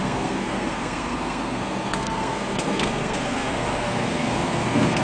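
Steady mechanical hum inside a 1980s Dover hydraulic elevator car, from its cab fan and running machinery, with a few faint clicks along the way.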